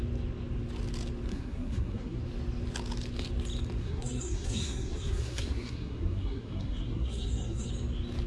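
Sulcata tortoise biting and chewing raw pumpkin, with a few sharp crunches. Birds chirp in quick runs in the middle and later on, and a steady low hum runs underneath.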